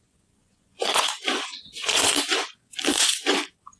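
Fluffy slime crackling and popping as fingers press and squeeze into it. It comes in three short bursts about a second apart, after a silent first second.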